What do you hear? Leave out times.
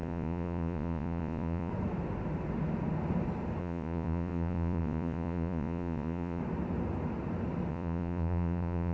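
Car engine and tyre noise heard inside the cabin while driving slowly through town, a steady low rumble that swells a few times.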